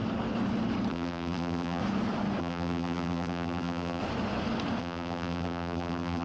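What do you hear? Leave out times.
Boat engines droning steadily over surf and wind buffeting the microphone.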